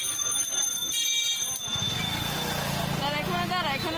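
Busy street sound: a high, steady ringing tone for the first two seconds, broken once near one second, then a low motor drone, and a voice starting near the end.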